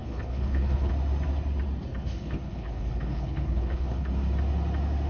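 Diesel semi-truck engine idling in slow traffic, a steady low rumble, with a light regular ticking about three times a second and one sharper click about two seconds in.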